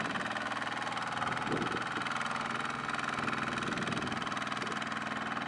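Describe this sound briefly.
Kubota ZT155 walking tractor's single-cylinder diesel engine running steadily under load as its mud-caked wheels churn through a muddy paddy field pulling a loaded trailer.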